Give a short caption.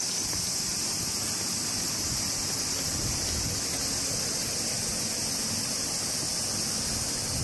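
Steady, high-pitched outdoor hiss, with a few soft low thumps.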